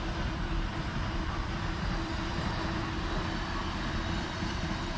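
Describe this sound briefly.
Container freight train's wagons rolling past, a steady rumble of wheels on the rails.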